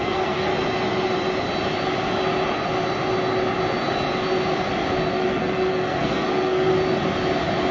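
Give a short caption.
Boeing 767-400ER's twin General Electric CF6-80C2 turbofans running at taxi power: a steady jet whine over a broad rush of engine noise, with one low steady tone.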